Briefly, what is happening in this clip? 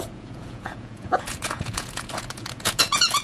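Six-week-old beagle puppy at play among plush toys.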